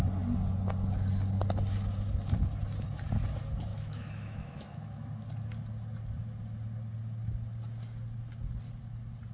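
A motor vehicle engine running with a steady low hum, which grows quieter about halfway through; a few faint clicks over it.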